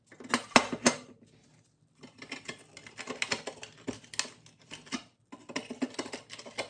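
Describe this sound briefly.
Screwdriver scraping and prying at rusty pressed-steel toy truck parts.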